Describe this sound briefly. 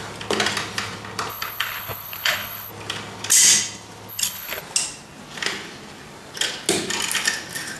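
Pliers clicking and scraping against a long steel bolt and its nut as they are worked by hand to tighten it through a wooden chair frame.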